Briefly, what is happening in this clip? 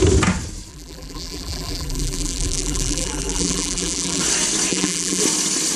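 Fish frying in oil in a lidded pan, a steady sizzling hiss just after the burner has been switched off.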